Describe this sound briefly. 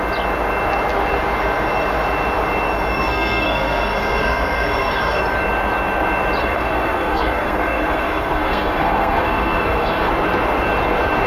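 Level-crossing warning bell ringing steadily while an approaching CN freight train's rumble slowly grows louder.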